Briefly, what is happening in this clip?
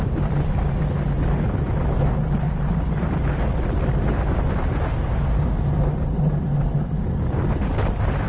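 Wind buffeting the microphone of a bike-mounted action camera on a fast road descent at about 45 km/h: a loud, steady rushing roar.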